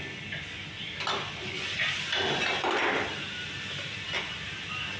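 Steel ladle knocking and scraping against a wok as veg Manchurian is stir-fried in sauce, several sharp clanks at uneven intervals, the strongest about three seconds in, over steady sizzling.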